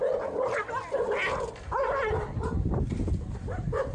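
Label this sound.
dog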